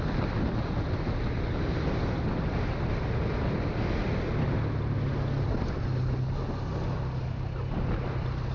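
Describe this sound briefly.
ATV engine running steadily at cruising speed, with wind rushing over the microphone and tyres rolling on a gravel road.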